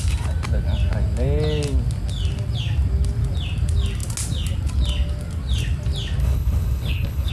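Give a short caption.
Small wood fire crackling.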